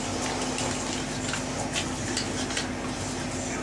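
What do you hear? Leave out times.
Scattered faint light clicks and taps, like small hand-tool and pipe handling, over a steady low electrical hum.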